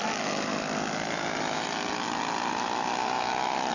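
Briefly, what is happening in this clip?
Small racing go-kart engines running as karts circle the track, their pitch rising and falling as they go by.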